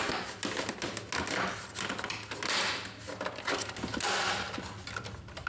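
Plastic side panel of a Brother HL-1110 laser printer being worked onto the chassis by hand: a run of irregular plastic clicks and taps, with a couple of brief scrapes as the panel slides into place.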